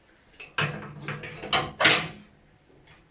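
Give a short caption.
A soap dish and toothbrush cups being set down and shifted on a metal wire bathroom shelf.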